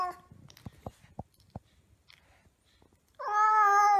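Grey Scottish Fold cat giving long, drawn-out meows that sink slightly in pitch: one trails off just after the start, and another begins about three and a half seconds in. Between them there are a few faint taps. The owner takes the cat to be angry.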